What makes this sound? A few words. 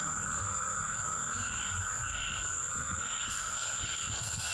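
cough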